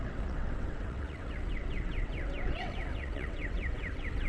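Audible pedestrian crossing signal chirping rapidly, about five short falling chirps a second, starting about a second in, over the low rumble of street traffic.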